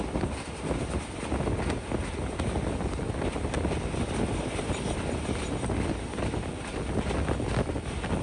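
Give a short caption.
A passenger train coach running along the track: a steady rumble of wheels on the rails, mixed with rushing air.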